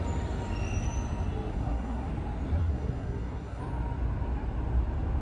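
Street traffic: a steady rumble of passing vehicles, with a brief faint high squeak about half a second in.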